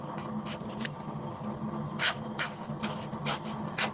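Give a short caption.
Hands pressing and scraping through a pile of dry gravelly sand.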